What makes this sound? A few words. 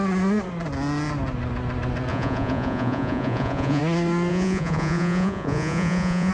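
dirt bike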